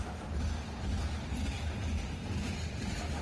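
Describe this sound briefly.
Covered hopper cars of a long freight train rolling past close by: a steady low rumble of steel wheels on rail, with frequent short clicks and knocks as the cars go by.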